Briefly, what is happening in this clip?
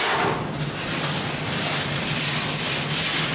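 A kitchen drawer being pulled open with a knock.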